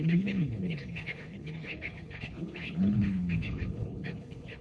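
Lion growling low, a run of moaning calls that rise and fall in pitch at the start and another about three seconds in.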